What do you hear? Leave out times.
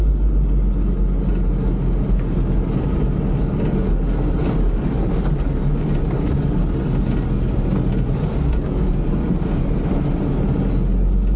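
Toyota Land Cruiser off-road race truck's engine revving.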